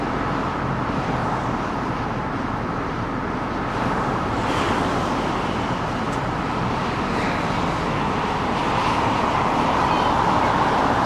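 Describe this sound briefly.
Steady road noise of a car driving through city traffic: engine and tyre rumble.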